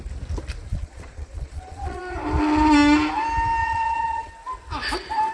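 Goats bleating: a long, wavering call begins about one and a half seconds in and holds for a couple of seconds, then shorter bleats follow near the end, over a low rumble.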